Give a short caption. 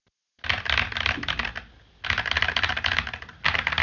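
Typing test on a freshly built F68 mechanical keyboard kit (steel plate, plastic case, PCB foam) fitted with KTT Kang White V3 linear switches and thick PBT Cherry-profile keycaps. There is a quick burst of keystrokes, a single key press.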